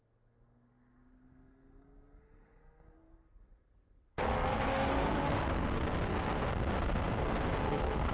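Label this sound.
motorcycle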